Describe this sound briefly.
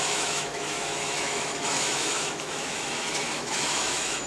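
Flatbed direct-to-garment T-shirt printer running.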